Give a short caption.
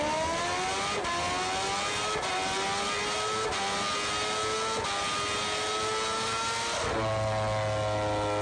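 Kawasaki Ninja H2R's supercharged inline-four engine revving hard on a motorcycle dynamometer.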